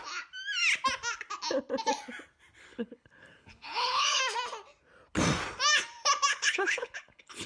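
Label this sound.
baby laughter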